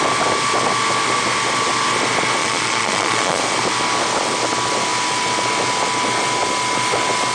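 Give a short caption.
Tow boat's engine running steadily at speed, with a constant whine and wind on the microphone.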